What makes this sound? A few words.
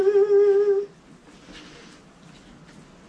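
humming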